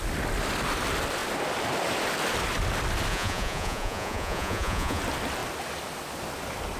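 Open-ocean waves rushing and breaking around a sailing yacht under way, with wind gusting across the microphone; the rush swells and eases rather than holding steady.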